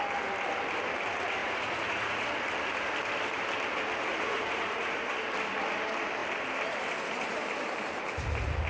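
Audience applauding steadily, with a low rumble coming in near the end.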